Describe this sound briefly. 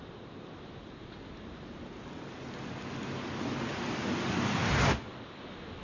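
Ocean surf.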